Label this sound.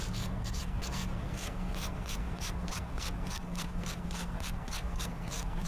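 brush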